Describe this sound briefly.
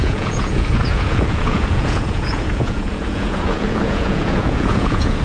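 Wind rushing over the handlebar-mounted camera's microphone while an electric mountain bike rolls along a dirt trail, with steady tyre and bike rattle noise and scattered small clicks from the trail surface.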